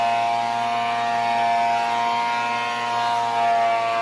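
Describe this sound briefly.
WEN benchtop thickness planer running under load.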